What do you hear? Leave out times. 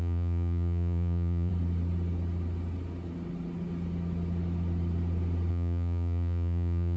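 DHC-6-300 Twin Otter's Pratt & Whitney PT6A turboprop engines and propellers in climb power, heard inside the cabin as a loud, steady low drone.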